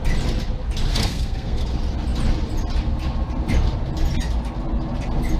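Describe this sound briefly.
Interior of a SOR NB 12 city bus under way: a steady low drone from the engine and tyres with a faint whine, and frequent rattles, knocks and creaks from the bus's fittings.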